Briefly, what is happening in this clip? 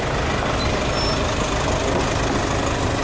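A few brief clicks.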